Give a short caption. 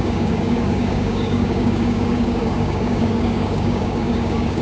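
A steady low mechanical hum.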